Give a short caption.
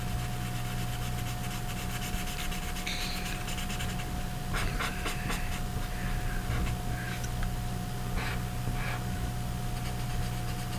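Marker rubbing and scratching across paper in short, irregular strokes, over a steady low hum with a thin high tone.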